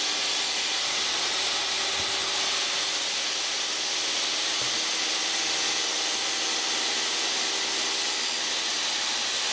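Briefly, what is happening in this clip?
Skilsaw 15-amp 10-inch worm-drive table saw running steadily with a Diablo carbide blade, ripping a two-by-four lengthwise.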